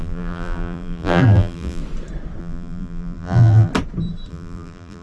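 A man's short voiced exhale, falling in pitch, about one and a half seconds in, and a weaker one just before four seconds. Then a sharp click at about four seconds as a switch on the sailboat's electrical panel is flipped, followed by a faint short high beep.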